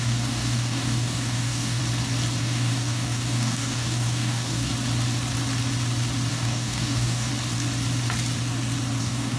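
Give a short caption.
Beef steak pieces sizzling steadily in a frying pan, over a constant low hum that is the loudest part of the sound. A few faint clicks come from the tongs and scissors.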